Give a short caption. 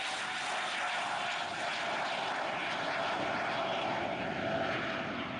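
Dornier 328JET's twin Pratt & Whitney Canada PW306B turbofans at take-off power during the take-off roll: a high engine whine over a rushing roar that grows much louder as the jet approaches, peaks as it passes, and drops in pitch as it goes by and lifts off.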